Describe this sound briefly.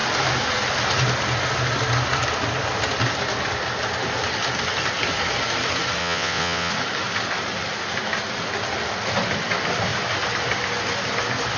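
OO gauge model trains running on layout track: a steady rolling clatter of wheels on the rails with a faint wavering motor whine.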